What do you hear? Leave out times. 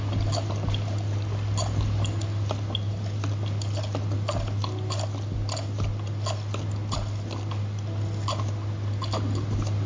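Ink pouring from an upturned bottle into a printer's small ink tank, with a continuous run of irregular gurgles and drips over a steady low hum.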